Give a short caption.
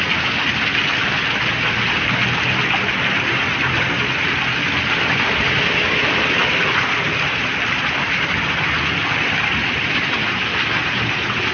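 Fountain jets spraying and splashing into the water below, a steady rush of water, with a faint steady hum underneath.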